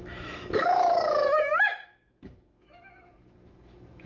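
A pet animal vocalizing: one long high call, rising at the end, about a second long, then a short faint call about three seconds in.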